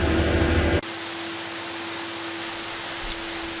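A low engine rumble, the running concrete mixer truck, cuts off abruptly about a second in. It gives way to a steady, quieter hiss with a faint, even hum.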